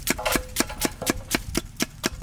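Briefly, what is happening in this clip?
Large knife slicing an onion on a wooden chopping block.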